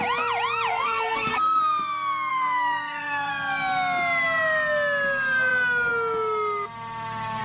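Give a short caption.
Fire engine siren.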